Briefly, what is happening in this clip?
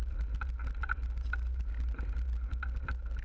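Wind rumbling loudly on an action camera's microphone while mountain biking on dirt singletrack, with a steady higher hum and frequent small rattles and ticks from the bike on the rough trail.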